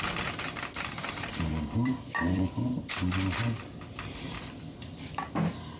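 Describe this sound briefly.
Scattered sharp clicks and knocks of a basting brush and metal saucepan, with aluminium foil crinkling, as barbecue glaze is brushed onto ribs.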